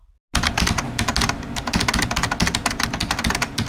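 Rapid computer-keyboard typing, many keystrokes a second, starting about half a second in after a brief silence.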